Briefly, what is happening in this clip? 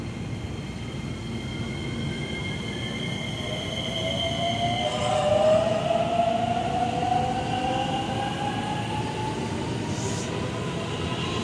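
JR West suburban electric multiple unit pulling along the platform, its inverter-driven traction motors whining up in pitch as it gathers speed over steady wheel-on-rail rumble.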